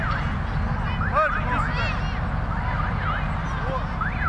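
Wind rumbling on the microphone, with distant shouts from young players on a football pitch. Through it, repeated quick up-and-down whistled notes come in groups of two or three.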